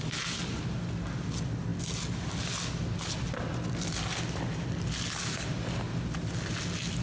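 Knife slicing through fat and membrane on a slab of Japanese Black wagyu short plate while the fat is pulled away by hand: irregular short cutting and tearing strokes, the longest about five seconds in, over a steady low hum.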